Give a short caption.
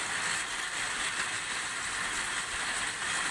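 Yarn reeling machine running steadily, its belts, pulleys and spinning reel making a continuous mechanical whir.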